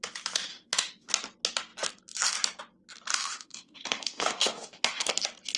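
Plastic blister packaging of a two-pack of Glade plug-in refills crackling and crinkling as it is pried open by hand, in a dense run of irregular sharp crackles.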